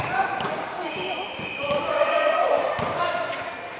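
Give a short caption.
A basketball bouncing a few times on a concrete court, under the shouting voices of players and spectators.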